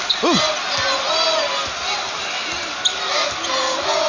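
Basketball dribbled on a hardwood arena court, a few separate bounces against the steady background hum of a large arena.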